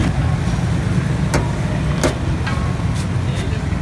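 Steady low rumble of road traffic, with about half a dozen sharp clicks or taps scattered through it, one in the middle louder than the rest.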